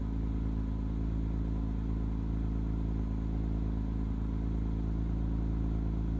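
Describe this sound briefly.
2008 Porsche Boxster Limited Edition's flat-six idling after a cold start, heard at the exhaust.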